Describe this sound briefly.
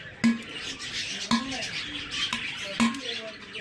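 A pointed metal tool scraping and chipping at the edge of a hole in an unglazed terracotta clay pot, widening the entrance hole of a budgie breeding pot.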